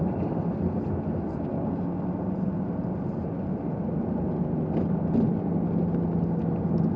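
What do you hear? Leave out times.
Car engine and road noise heard from inside the cabin while driving, with a steady low hum.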